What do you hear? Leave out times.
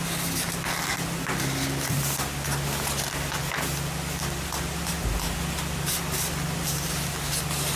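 Sheet of origami paper rustling and crinkling as fingers fold and crease it, in scattered soft crackles and sharper ticks, over a low steady hum.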